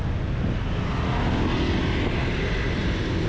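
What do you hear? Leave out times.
Road traffic heard from a moving bicycle: a steady low rumble with cars and motorcycles swishing past now and then.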